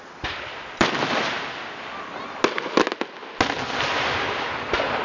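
Aerial fireworks shells bursting: a loud bang about half a second in, then three or four sharp reports in quick succession around two and a half to three and a half seconds in, each followed by a long rolling echo.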